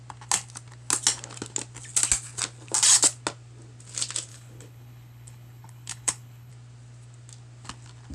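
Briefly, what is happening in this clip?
Fingernails picking at and peeling a security sticker off the edge of a plastic Blu-ray case: scattered clicks and scratches.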